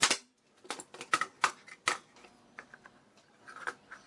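Pneumatic brad nailer firing nails into an MDF box: one loud sharp shot about a quarter second in, then several more sharp cracks and knocks over the next two seconds and one more near the end.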